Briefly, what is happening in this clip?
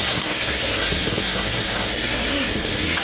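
Vauxhall Frontera 4x4's engine running steadily as it drives along a muddy off-road track, under a constant hiss of noise.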